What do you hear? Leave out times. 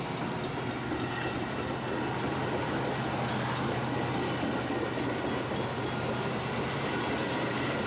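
Metra bilevel gallery cars rolling past as the train pulls away, a steady rumble of wheels on rail with some clickety-clack, under the drone of a diesel locomotive engine, the rear EMD SD70MACH pushing.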